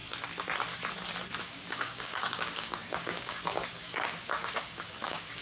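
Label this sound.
rustling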